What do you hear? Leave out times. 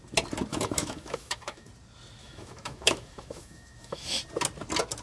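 Irregular clicks, knocks and rattles of hard plastic and metal as the Toyota 4Runner's HBB ABS brake master cylinder unit is wiggled and worked loose by hand.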